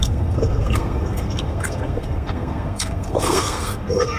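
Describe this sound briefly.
Close-miked chewing and wet mouth smacks of people eating braised pork hock (humba) and rice.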